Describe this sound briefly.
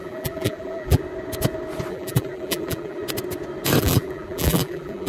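Light metal clicks and scraping as a gloved hand handles a stick-welding electrode holder and the steel grounding strip it is being set against.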